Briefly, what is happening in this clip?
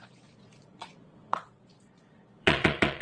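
A spoon stirring thick, mayonnaise-dressed potato salad in a large bowl: scattered wet squishing and light clicks of the spoon against the bowl.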